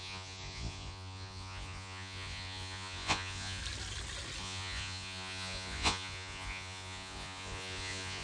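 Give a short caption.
Fish frying in hot oil: a steady sizzle with a few sharp pops now and then.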